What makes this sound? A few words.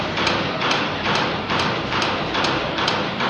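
tapping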